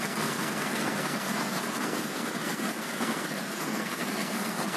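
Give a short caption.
Ravon Nexia R3's 1.5-litre four-cylinder petrol engine under hard acceleration, heard from inside the cabin.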